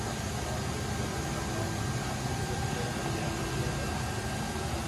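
DMG Mori CMX 1100V vertical machining center milling under flood coolant: a steady rushing hiss of coolant spray over the running spindle, with a faint steady high whine.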